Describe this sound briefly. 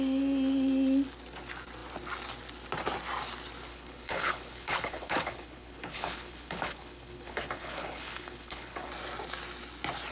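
Spatula stirring and scraping sardines and egg in a nonstick frying pan.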